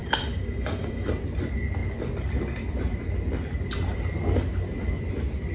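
Close-up crunching and chewing of a firm, sour unripe Indian mango slice, with a few sharp crunches scattered through the chewing. A steady low rumble runs underneath.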